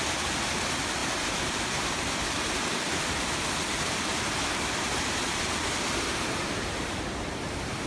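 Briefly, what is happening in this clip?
Heavy whitewater rushing through a dam spillway: a loud, steady roar of churning water.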